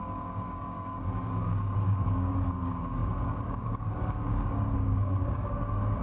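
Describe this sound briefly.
Race car engine heard from inside the open, caged cockpit at speed on track. Its pitch climbs and drops again and again with throttle, and the loudness dips several times along the way.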